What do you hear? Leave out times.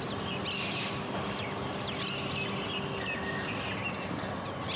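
Small birds chirping and twittering in short, quick calls over steady background noise.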